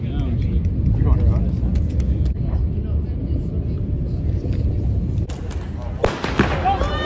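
Steady low wind rumble on the microphone with faint distant voices. About six seconds in, a starter's gun fires once for a sprint start, a single sharp crack with a short echo, followed by crowd voices.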